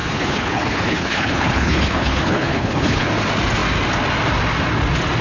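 Boeing 787 twin-engine jet airliner touching down and rolling out on the runway, its engines giving a loud, steady rushing noise that swells a little about one and a half seconds in.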